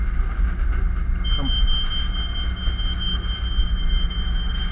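Fire alarm sounding one steady high-pitched tone, starting about one and a half seconds in, set off by steam from the open oven.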